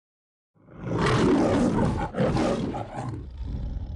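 A lion roaring: two long, loud roars starting about a second in, then a weaker trailing growl that dies away.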